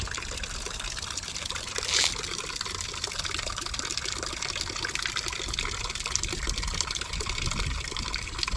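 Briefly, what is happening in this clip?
Small garden fountain splashing steadily into a lily pond, with irregular low rumbles on the microphone.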